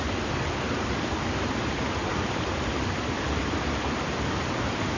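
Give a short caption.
Steady rushing of a small stream flowing over rocks, an even wash of water noise.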